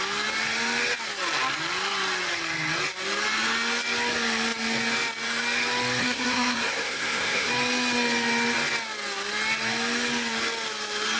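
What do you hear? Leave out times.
Power saw cutting wood, its motor running at high speed with the pitch sagging and recovering as it takes load.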